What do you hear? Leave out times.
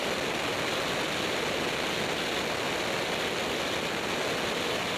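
Light propeller airplane in flight: a steady, even rush of engine, propeller and airflow noise.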